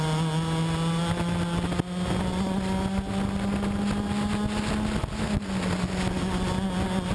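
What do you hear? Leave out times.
Onboard sound of a racing kart's two-stroke engine at full throttle, its pitch climbing slowly along the straights and dropping sharply several times as the driver lifts off for the corners.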